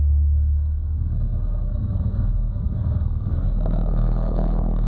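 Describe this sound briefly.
Mustang II's single piston engine and propeller running at low power during the landing rollout and taxi, heard inside the cockpit as a loud, steady drone with low rumble.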